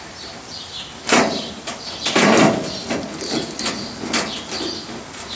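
Two short metallic clanks of wire and pliers against a wire-mesh cage, about one and a half and two and a half seconds in, the second louder, over faint bird chirps repeating in the background.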